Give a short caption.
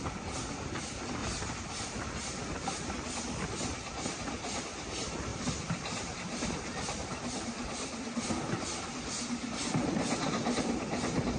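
BR Standard Class 4MT No. 75078, a two-cylinder 4-6-0 steam locomotive, working hard up a steep gradient, heard from a carriage window: a steady, even rhythm of exhaust beats over the rumble and clatter of the coach wheels on the rails.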